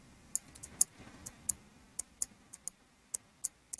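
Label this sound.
computer mouse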